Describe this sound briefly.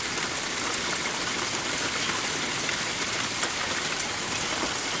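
Hailstorm: hailstones pelting a paved patio and gravel in a steady, dense patter.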